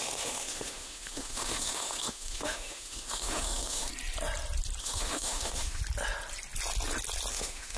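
Water from a small mountain spring trickling and splashing down a rock face.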